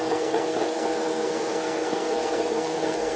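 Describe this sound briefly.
Robinson R22 helicopter in cruise flight: its engine and rotor make a steady drone, a hum of several fixed tones over a hiss that holds unchanged throughout.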